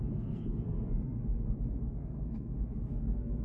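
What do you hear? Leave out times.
In-cabin sound of an Audi S5 Sportback's supercharged 3.0 V6 on the move: a steady low engine and road rumble with no revving.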